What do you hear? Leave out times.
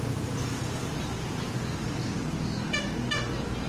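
Road traffic running past.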